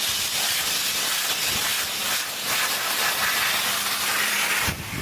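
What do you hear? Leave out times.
Ingersoll Rand 10 hp air compressor pump running steadily.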